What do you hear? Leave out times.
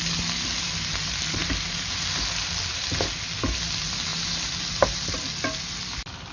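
Spicy Korean stir-fried squid (ojingeo-bokkeum) being stir-fried in a pan: a steady sizzle as onions, carrots and squid are turned with a wooden spatula, with occasional sharp clicks of the spatula against the pan.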